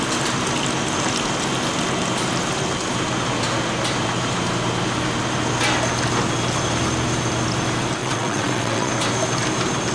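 Automatic bottle-filling machinery running: a steady mechanical hum and hiss with occasional light clicks, one sharper click about five and a half seconds in.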